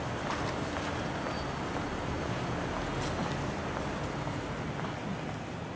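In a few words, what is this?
traffic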